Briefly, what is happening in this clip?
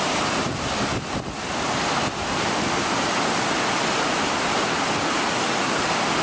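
Steady rush of Ōko Falls, a tall, wide waterfall of great volume pouring in several strands down a bare rock face.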